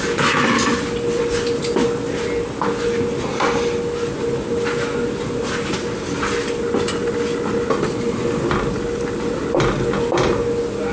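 Light clicks and knocks of kitchenware around a stainless steel pot, over a steady faint hum. The two sharpest knocks come close together near the end, as a wooden spoon goes into the pot of yogurt sauce.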